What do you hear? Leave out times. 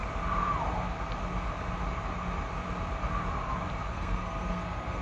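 Steady background hum and hiss of a quiet room, with faint steady tones.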